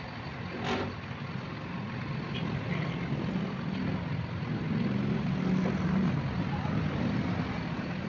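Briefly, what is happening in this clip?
Truck-mounted Soosan crane's engine running steadily under load while the hydraulic boom lifts a concrete utility pole.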